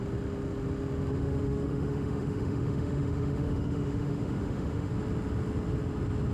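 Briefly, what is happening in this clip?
Honda CBR600RR inline-four engine running at a steady cruising speed, a nearly constant drone with its exhaust muffled by the stock baffle, under a steady rush of wind and road noise.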